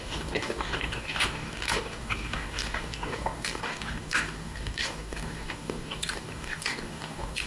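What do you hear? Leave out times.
Close-miked eating of udon noodle soup: soft wet chewing clicks throughout.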